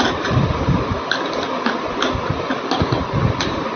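Plastic toy food and toy cookware clicking and tapping together as they are handled: light, irregular clicks every half second or so over a faint steady hiss.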